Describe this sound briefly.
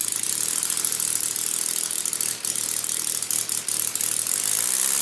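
Kolm 150cc inline three-cylinder engine of a large-scale RC P-51 Mustang running on the ground and turning a four-blade propeller.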